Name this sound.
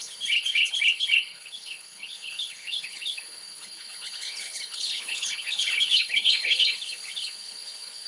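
bulbul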